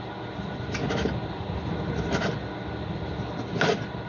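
Kitchen knife sawing through a tomato on a plastic cutting board: soft rasping strokes of the blade through skin and flesh, then a sharp tap as the blade reaches the board about three and a half seconds in.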